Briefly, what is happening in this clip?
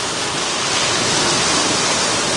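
Small lake waves washing onto the shore and against rock piles, a steady wash that swells and eases.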